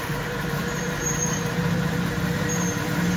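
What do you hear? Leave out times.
Motorcycle engine idling steadily, with a handful of sharp metallic clunks.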